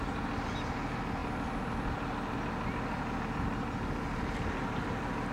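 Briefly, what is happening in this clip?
Steady low rumble of a motor vehicle engine running, even throughout with no change.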